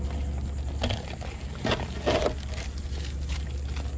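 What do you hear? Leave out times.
Clear packing tape being peeled off a truck's side-mirror housing and the handheld mirror taped into it: irregular crackles, rips and clicks of tape and plastic.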